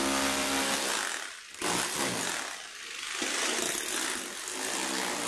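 Electric rotary hammer in chisel mode chipping a raised high spot out of a concrete floor. It runs, stops briefly about one and a half seconds in, then starts again.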